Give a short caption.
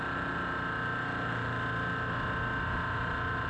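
Oliver 1950 tractor's GM 4-53 Detroit two-stroke diesel running hard while the tractor drives through snow.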